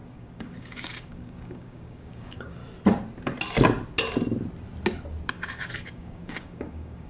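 A kitchen utensil scraping over whipped cream and against a stainless steel tray while lines are combed into the frosting of a sponge roll, with a run of sharp clinks and knocks on the metal in the middle.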